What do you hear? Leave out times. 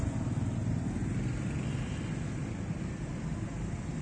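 Car on the road: a steady rumble of engine and road noise.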